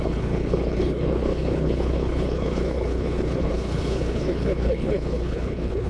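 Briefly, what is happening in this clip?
Motorcycle engine running steadily while riding along a dirt track, at an even, loud level throughout, with faint voices now and then.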